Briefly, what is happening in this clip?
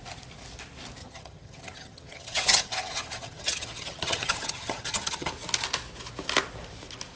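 A rolled sheet of stiff paper being untied, unrolled and handled, rustling and crinkling.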